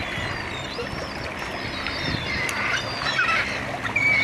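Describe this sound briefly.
A flock of gulls calling continually, many short squawks overlapping, as they dive on a school of fish.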